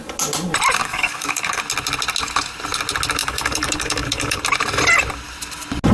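Rapid, irregular plastic clicking as a strap-and-boot hose adapter is worked and tightened onto the outlet of a Ryobi 40-volt leaf vacuum, lasting about five seconds. Near the end it gives way to a steadier low background hum.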